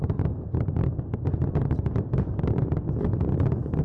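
A dense fireworks barrage: many sharp bangs and crackles every second over a continuous heavy low rumble.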